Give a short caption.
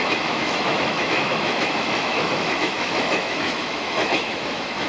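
Blue JNR sleeper train's passenger coaches rolling past at speed with a steady rumble of wheels on rail.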